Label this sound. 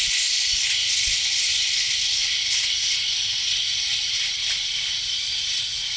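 electric shaver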